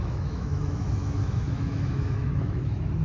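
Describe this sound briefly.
Several cars driving past one after another on a multi-lane road, over a continuous engine rumble. Engine and exhaust notes rise in pitch as cars accelerate and fall as they go by.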